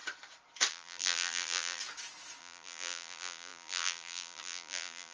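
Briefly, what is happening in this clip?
Paper food cone rustling and crinkling as hands tear and unroll it to free a battered fish chunk that is stuck inside.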